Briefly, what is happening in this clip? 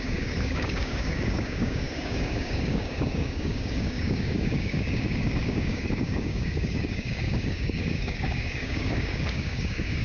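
Mountain bike riding down a dirt singletrack: tyres rumbling over the rough trail, the bike rattling, and wind on the microphone.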